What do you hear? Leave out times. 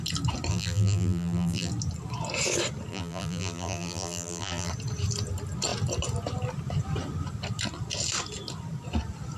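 Close-miked eating sounds: a bare hand squishing and mixing rice with dal and vegetable curry on a steel plate, with chewing and many small sharp clicks throughout.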